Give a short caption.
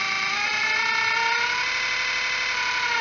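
A 2,000 W 48 V e-bike kit electric motor spins the drive shaft and gearing of an outboard lower unit under throttle, at about 60 to 70% of full throttle. It whines.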